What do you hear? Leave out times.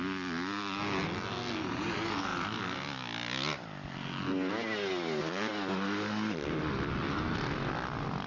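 Motocross dirt bike engines revving hard, the pitch climbing and dropping again and again as the bikes accelerate and shift through the gears, in a run of short clips with a few abrupt breaks between them.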